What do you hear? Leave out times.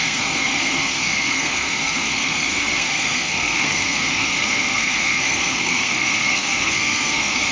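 Large vertical band sawmill running, its blade cutting through a log slab with a steady, high hiss.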